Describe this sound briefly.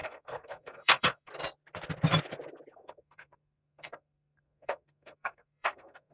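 Scattered sharp metallic clicks and clinks from tools and clamping hardware being handled during setup of a workpiece on a milling machine table, in irregular clusters.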